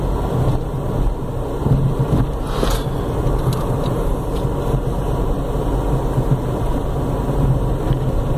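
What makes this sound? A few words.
car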